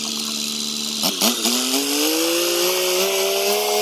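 Farm tractor engine running steadily, then a couple of clunks about a second in, after which the engine revs up and holds a higher pitch as the tractor pushes into brush with its box blade.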